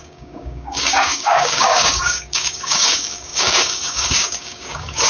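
Plastic snack and noodle wrappers crinkling and rustling in short irregular bursts as packs are picked up and counted.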